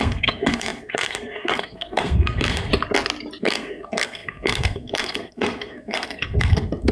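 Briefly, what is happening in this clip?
Raw basmati rice grains crunched between the teeth.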